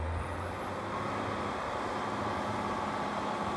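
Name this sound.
tractor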